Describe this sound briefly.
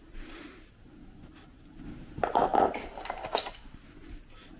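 Small clicks and taps of the alarm clock's plastic case and metal slide-switch contacts being handled and bent by hand.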